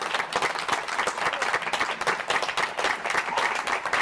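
Audience applauding: many hands clapping in a dense, steady ovation.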